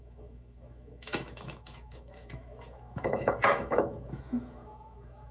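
A few light clicks from a glass dropper bottle of face oil being handled and closed, then a short clatter of knocks as things are put down and moved on the counter, loudest just before three and a half seconds in.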